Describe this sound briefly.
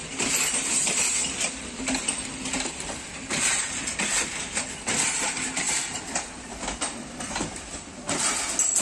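Passenger train running on the rails: steady rumble and clatter of carriage wheels over rail joints, with sharp knocks scattered throughout and a steady low hum underneath.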